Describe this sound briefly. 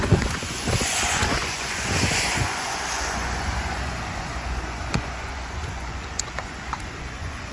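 Wind buffeting a handheld phone's microphone over a steady hiss of light rain and traffic on a wet street, with a few thumps.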